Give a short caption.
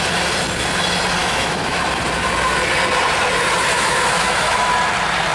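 Empty coal hopper cars rolling past: a steady rumble and rattle of steel wheels on the rails.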